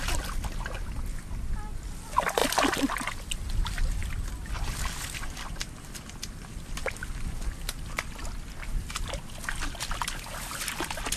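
Hands squelching and splashing in wet mud and shallow water while groping for fish, a run of irregular small splashes and wet clicks over a steady low rumble.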